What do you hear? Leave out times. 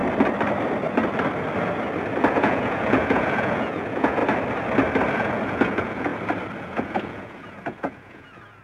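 Steam tram locomotive running with its train.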